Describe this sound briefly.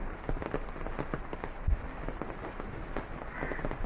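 Steady rain falling on leaves and ground.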